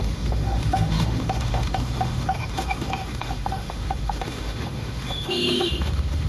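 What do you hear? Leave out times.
Wooden spatula scraping instant noodles out of a frying pan onto plastic plates, with a quick run of light taps and clicks as it knocks against the pan and plates.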